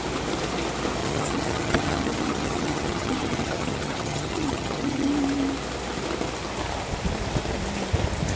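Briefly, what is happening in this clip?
Heavy typhoon rain pouring steadily onto a wet concrete path and the surrounding leaves and plants.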